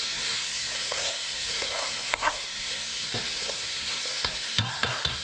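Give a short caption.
Sliced onions and bell peppers sizzling as they stir-fry in a metal pot, turned with a spoon.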